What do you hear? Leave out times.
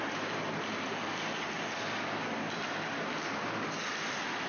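Ice hockey play in an indoor rink: a loud, steady hiss of skates on ice and crowd noise, with a few faint clicks of sticks and puck.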